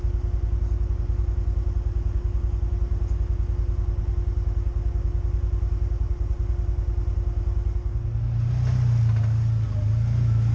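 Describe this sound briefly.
Side-by-side UTV engine running as it is driven, a steady low drone.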